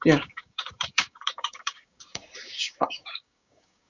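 Typing on a computer keyboard: a quick run of keystrokes about a second in, then a few more clicks near the three-second mark.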